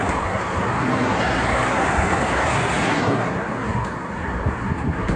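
Road traffic: a vehicle passing close by, a loud rush of tyre and wind noise that fades about three and a half seconds in and leaves a lower, steady traffic sound.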